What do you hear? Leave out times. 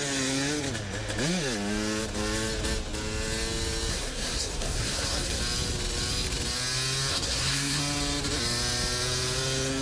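Dirt bike engine revving up and down while riding on ice.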